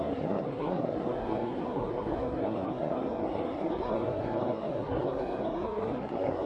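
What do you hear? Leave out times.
Airflow rushing over the onboard camera's microphone as the Bixler 3 RC plane cruises, with the steady hum of its electric motor and propeller (a Turnigy 3542 brushless motor on a 10x7 prop) under the noise.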